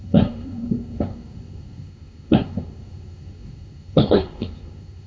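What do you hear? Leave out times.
Plastic markers being flipped and landing on a hard surface.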